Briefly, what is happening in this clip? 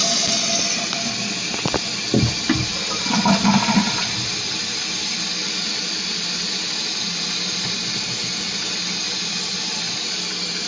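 1995 Mansfield Alto toilet flushing.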